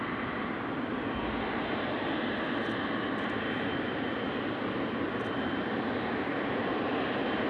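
Boeing 777-300ER's GE90-115B jet engines running as the airliner rolls down the runway after touchdown: a steady, dense rushing noise with a faint high whine, growing slowly louder.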